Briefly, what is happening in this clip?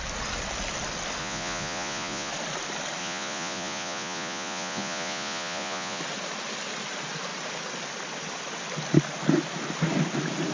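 Small woodland stream running over flat rock ledges, a steady rush of water.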